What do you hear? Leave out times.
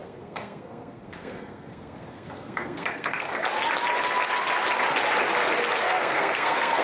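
Large audience of schoolchildren and adults applauding in a big hall.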